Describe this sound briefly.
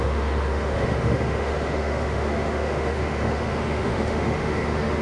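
Toyota Dyna 250 truck with its 14B 3.7-litre diesel engine running steadily on the move, heard from inside the cab with road noise. The sound is a deep, even drone that holds steady throughout.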